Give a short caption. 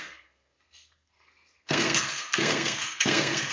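Old McCulloch chainsaw's two-stroke engine being pull-started on full choke.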